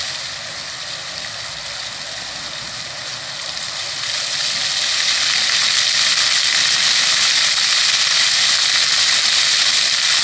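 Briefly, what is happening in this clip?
Fountain water jets splashing down onto a stone basin.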